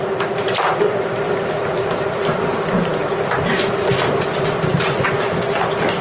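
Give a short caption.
Puppies playing on a tiled floor: scattered clicks and knocks of claws and a plastic bowl on the tile, over a steady hum.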